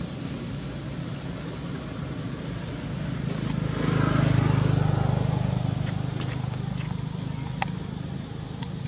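A motor vehicle engine passing at a distance: a low hum that builds to its loudest about halfway through and then slowly fades, with a few faint clicks near the end.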